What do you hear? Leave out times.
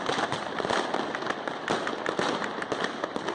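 A dense, unbroken barrage of fireworks and firecrackers going off on all sides: countless bangs and crackles overlapping with no pause.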